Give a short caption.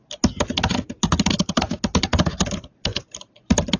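Typing on a computer keyboard: rapid runs of key clicks in several bursts separated by short pauses.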